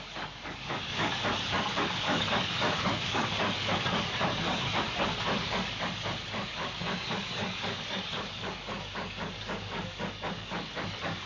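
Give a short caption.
A 7F goods steam locomotive pulls away with its train.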